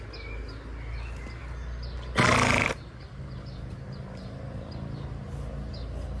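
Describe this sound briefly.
A pony blowing out hard through its nostrils.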